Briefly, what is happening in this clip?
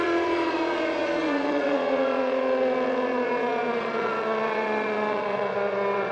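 Elektror L138 motor siren with its high-tone and low-tone vertical units sounding together, giving one blast of the fire-alarm signal.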